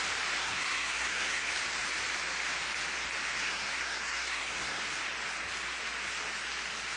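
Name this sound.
applause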